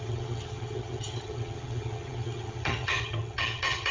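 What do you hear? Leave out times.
Hand tools working on an ATV's front A-arm ball joint, most likely a ratchet wrench snugging down the castle nut.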